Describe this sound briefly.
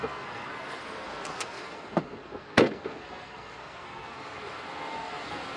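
Car at the roadside: steady vehicle and road noise with a few sharp clunks.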